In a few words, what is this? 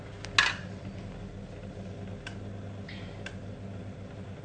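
dishwasher pump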